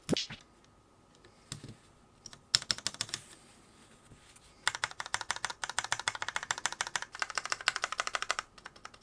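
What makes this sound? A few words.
keyboard stabilizer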